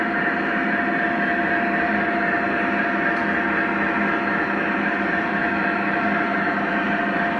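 Model locomotive running steadily on the layout track: an even hum with a steady motor whine.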